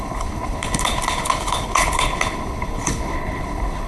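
A quick run of about ten light, sharp clicks and taps over two seconds, from small plastic things being handled close to the microphone.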